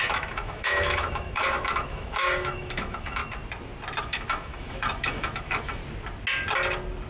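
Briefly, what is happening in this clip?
Hand tools and metal parts clinking and tapping at a truck's air-brake chamber and slack adjuster: an irregular string of sharp metallic clicks with brief ringing.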